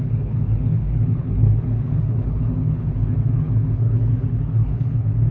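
A steady low hum with a few faint ticks near the end.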